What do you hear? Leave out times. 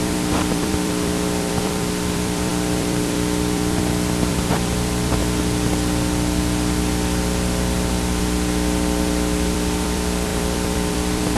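Steady electrical mains hum, several low buzzing tones at once, over a faint hiss, with no speech.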